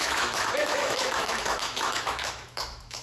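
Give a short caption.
People clapping and applauding.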